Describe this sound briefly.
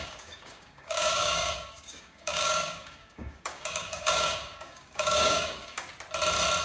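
Hand chain of a chain fall hoist being hauled hand over hand, the steel chain rattling and clinking through the hoist with each pull.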